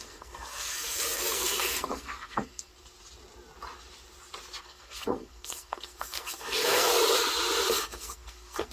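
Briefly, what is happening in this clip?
Pages of a large hardcover photobook being turned and smoothed down by hand: faint paper swishes and rubbing with small ticks.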